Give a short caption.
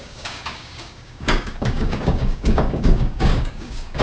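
Irregular knocks, bumps and thuds as a wooden clamp rack is handled and fitted up against the ceiling.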